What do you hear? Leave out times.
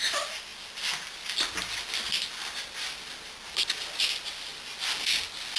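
American Staffordshire Terrier puppies play-wrestling on a blanket.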